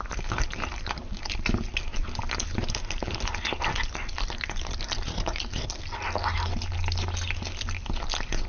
My two cats, eating, early in the morning. This could perhaps be considered as an horror film ;-)